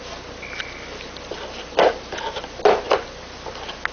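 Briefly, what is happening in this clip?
Loose brass-plated .22 Long Rifle cartridges clinking and rattling against each other in their cardboard box as cats paw and bite at them, in scattered sharp clicks.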